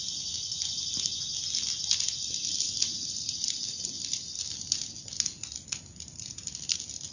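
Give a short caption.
Burning brush pile crackling, with frequent sharp pops and snaps from the burning branches.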